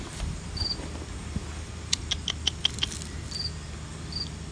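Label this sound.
cricket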